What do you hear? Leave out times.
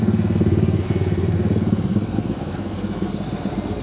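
Komatsu PC78US excavator's diesel engine running steadily while working, loading soil.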